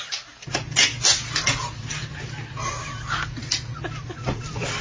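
A plastic spatula clicking and scraping against a plate as egg is stirred, with several sharp taps, over a steady low hum.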